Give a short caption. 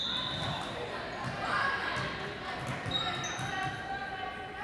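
Basketball game in a large gym: a ball bouncing on the hardwood court amid players' and spectators' voices, with a few brief high squeaks, all echoing in the hall.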